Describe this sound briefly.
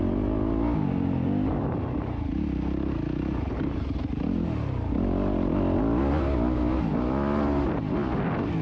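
Yamaha YZ250F dirt bike's four-stroke single-cylinder engine being ridden hard.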